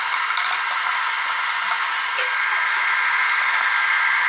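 Light plastic-and-metal clicks as a spool of welding wire is pushed onto the spool holder of a MIG welder's wire feeder, bunched in the first second with a few faint ticks after, over a steady hiss.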